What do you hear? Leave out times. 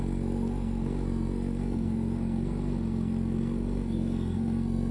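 Suzuki Hayabusa's inline-four engine idling steadily.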